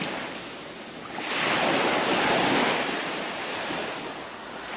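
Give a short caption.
Surf breaking on the beach.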